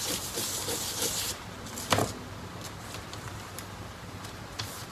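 Toothbrush bristles scraping with an even hiss, spattering watercolor paint, stopping about one and a half seconds in. About two seconds in there is one sharp knock, followed by faint ticks and light crinkling of a plastic bag being handled.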